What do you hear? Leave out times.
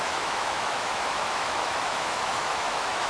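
Steady, even hiss of background noise.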